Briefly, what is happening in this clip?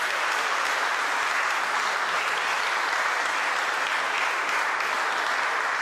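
An audience applauding steadily, a dense sustained clapping.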